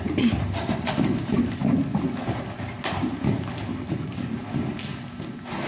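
Hoofbeats of a Welsh Cob moving loose on sand arena footing: a run of dull, uneven thuds, loudest in the first couple of seconds and then fading, with a few sharper clicks.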